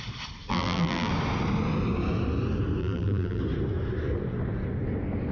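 Ship-launched missile's rocket motor burning as the missile climbs away from the launch: a loud, steady rushing noise that starts suddenly about half a second in, its upper tones slowly falling in pitch.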